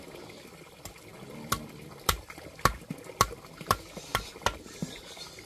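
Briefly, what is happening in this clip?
A hammer striking the wooden formwork boards and stakes.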